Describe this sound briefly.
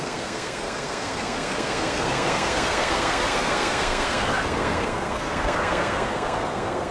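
Ocean surf washing on a shore, a steady wash that swells and fades slowly.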